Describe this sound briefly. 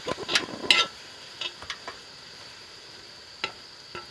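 Spicy webfoot octopus and pork belly sizzling steadily in a frying pan on a portable gas stove.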